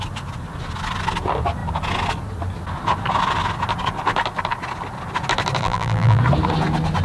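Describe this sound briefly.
A cloth rubbing leather dye onto the surface of a leather pouch: irregular scratchy rubbing strokes.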